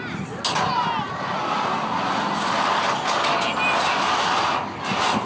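Children's voices in a playground, with a sharp knock about a second in and a stretch of rushing noise through the middle.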